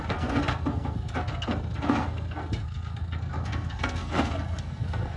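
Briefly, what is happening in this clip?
Heavy machine's diesel engine running steadily.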